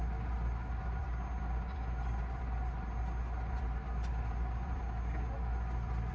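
JR West 207 series electric train standing at a platform, its onboard equipment giving a steady low hum in the driver's cab, with a few faint ticks.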